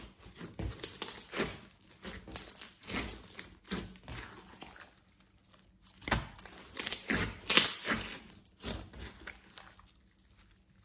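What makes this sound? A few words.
slime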